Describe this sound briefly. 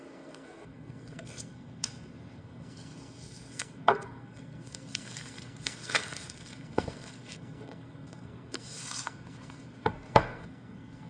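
A long cardboard knife box handled on a wooden cutting board.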